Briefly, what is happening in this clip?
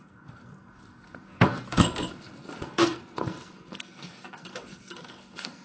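Handling noise of a car alternator and its parts on a sheet-metal workbench.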